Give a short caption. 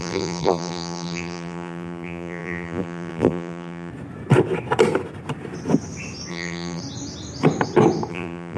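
Hard plastic clicks and knocks from a canister vacuum cleaner's dust-bag holder being lifted and refitted in its compartment, with the motor off.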